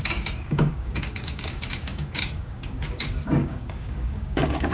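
Small metallic clicks and light rattling of screws and a hand tool working on the metal pump head of a Kärcher K4 pressure washer as its screws are set in place: a quick run of clicks at the start, then scattered single ticks.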